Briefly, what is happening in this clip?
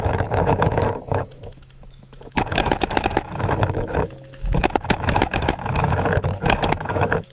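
Paintball markers firing in rapid, dense strings of shots.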